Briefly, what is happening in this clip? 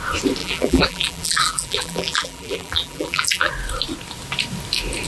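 Close-miked mouth sounds of eating ripe, juicy mango flesh by hand: wet bites, sucking, slurping and chewing of the soft fibrous fruit, in quick irregular smacks and clicks.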